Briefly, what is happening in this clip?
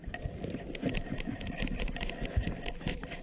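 Irregular clicks and rustles of fishing line being pulled loop by loop off a backlashed baitcasting reel spool, over a steady low rumble.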